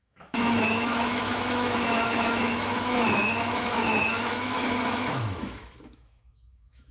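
Electric countertop blender switched on about half a second in, running steadily for about five seconds as it purées fresh shrimp heads in oil into a thick paste, then switched off, its motor winding down with a falling pitch.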